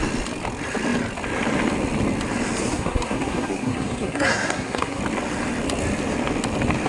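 Mountain bike ride noise from an electric mountain bike on a dirt trail: a steady rumble of tyres and wind buffeting on the microphone, with a few sharp knocks as the bike hits bumps.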